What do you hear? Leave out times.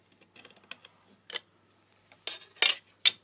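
Plastic pry card being worked around the glued back cover of a Xiaomi phone, cutting the adhesive: an irregular string of sharp clicks and snaps.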